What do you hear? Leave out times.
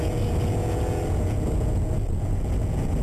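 Car engine running hard at high revs, heard from inside the cabin over a heavy low rumble.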